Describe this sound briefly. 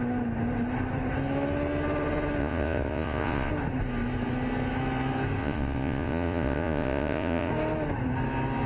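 Ford Escort race car's engine heard from inside the cockpit under hard acceleration.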